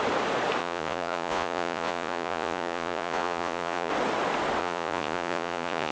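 Glacial meltwater stream rushing steadily over a stony bed, with a few faint clicks in the second half.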